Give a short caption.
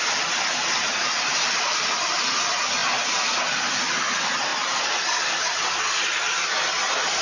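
Pressure washer jet spraying steadily through the core of a truck radiator, a continuous loud hiss of water blasting out the rust.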